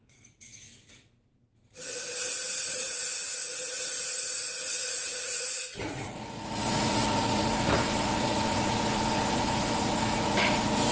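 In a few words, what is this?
air gun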